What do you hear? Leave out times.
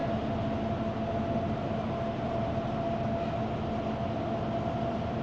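Steady cabin drone of a moving coach bus: engine and road noise with a constant low hum running through it.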